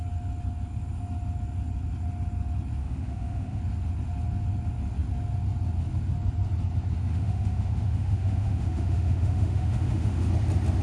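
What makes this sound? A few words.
diesel locomotive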